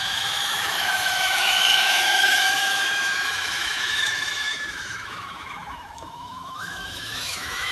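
Electric motor and gear whine of a Traxxas Slash 4x4 RC truck driving, its pitch wavering with the throttle. It grows louder, fades, then rises in pitch and swells again near the end.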